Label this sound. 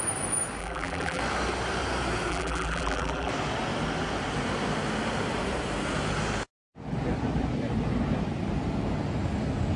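car engine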